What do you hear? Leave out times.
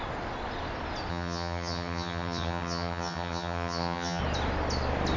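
Small birds singing.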